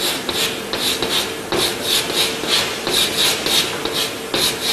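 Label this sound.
chalk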